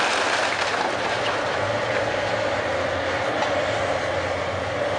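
Komatsu hydraulic excavator running while its bucket tears into a wood-frame house, with timber cracking and debris clattering. A louder rush of breaking and falling debris comes near the end.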